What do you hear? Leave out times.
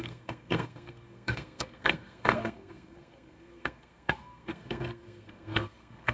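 Close-miked chewing of a mouthful of crispy breaded fried chicken.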